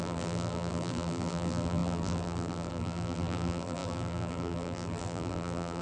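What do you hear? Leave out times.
Diesel passenger train heard from inside the carriage while running along the line: a steady engine drone with a low hum and wheel and rail noise, with occasional faint clicks.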